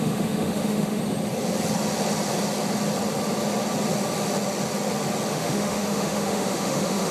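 Propeller aircraft's engines running steadily, heard from inside its cabin: a constant low drone with a wash of higher noise that grows a little brighter about a second in.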